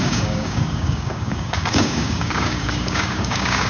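Fireworks going off: three sharp bangs about two seconds apart, with scattered crackling between them.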